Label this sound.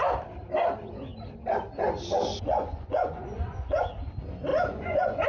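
puppy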